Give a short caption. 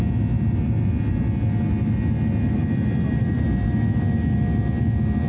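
CFM56-7B turbofan of a Boeing 737 at takeoff thrust, heard from the cabin over the wing.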